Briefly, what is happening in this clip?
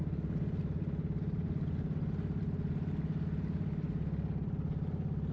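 Outrigger fishing boat's (bangka) engine running steadily under way, a constant low drone.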